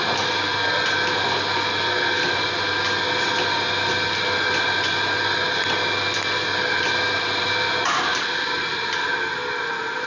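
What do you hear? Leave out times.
1850s Sharp & Stewart belt-driven slotting machine taking a cut: the ram strokes up and down over a steady whir of the belt drive.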